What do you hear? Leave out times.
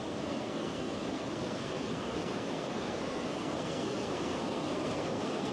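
Ocean surf breaking on a beach: a steady wash of waves that swells a little now and then.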